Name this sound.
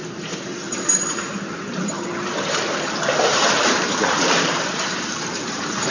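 water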